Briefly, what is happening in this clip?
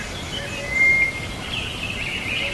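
A dense chorus of many small birds chirping at once.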